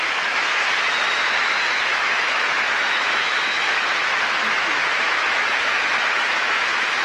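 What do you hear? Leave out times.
A large studio audience giving a standing ovation: long, steady, loud applause that does not let up.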